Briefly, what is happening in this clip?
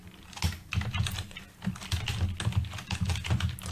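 Typing on a computer keyboard.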